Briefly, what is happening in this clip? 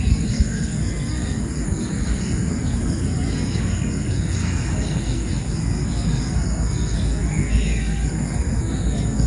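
Dawn ambience: a steady high-pitched drone of crickets and other insects, with scattered short bird chirps, over a low steady rumble.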